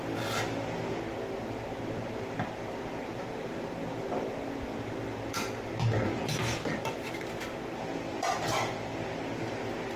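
Metal clinks and clatter from a stand fan being taken apart by hand: the blade is worked off the motor shaft and the wire guard rattles. The sharp knocks come in a few clusters in the second half, over a steady low hum.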